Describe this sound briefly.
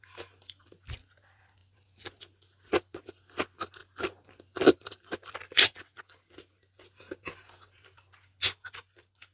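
Close-miked eating: slurping spicy instant noodles and chewing with wet mouth smacks and clicks.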